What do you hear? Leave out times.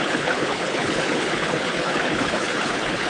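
Steady rushing of a stream's running water, with a few faint clicks.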